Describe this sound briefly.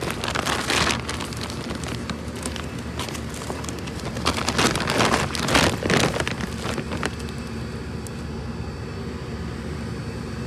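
Lumps of charcoal clattering and clinking against each other as a bag of charcoal is handled and rummaged, with the crinkle of the bag. The clatter comes in a few crackly spells.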